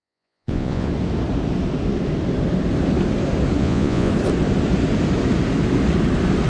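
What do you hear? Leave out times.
Rushing water of a rocky stream running over stones and small cascades, a steady rush.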